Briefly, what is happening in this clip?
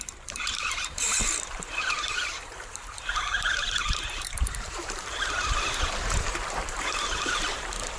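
Small waves washing and lapping against shoreline rocks, with wind rumbling on the microphone and a few sharp knocks from handling the rod and reel.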